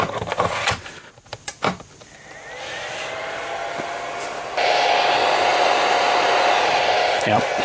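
Plastic clicks and knocks as an 80V Greenworks battery is seated on its charger, then the charger's cooling fan spins up with a rising whine and runs with a steady whir and hum, stepping louder about five seconds in.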